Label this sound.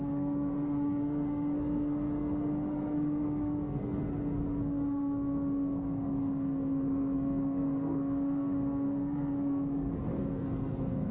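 car engine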